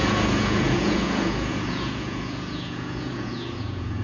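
Background noise of a passing vehicle fading away, over a low steady hum. From about two seconds in, faint short bird chirps, each falling in pitch, come about two a second.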